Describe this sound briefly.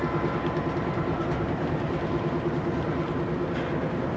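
Double-stack container freight train rolling past: diesel locomotives running with a steady drone and the wagons' wheels rumbling on the rails, at an even level with no rhythmic wheel clicks.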